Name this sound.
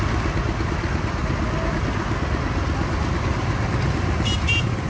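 motorcycle engine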